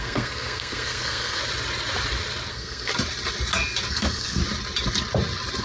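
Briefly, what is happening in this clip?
Knife chopping a bell pepper on a plastic cutting board in separate knocks.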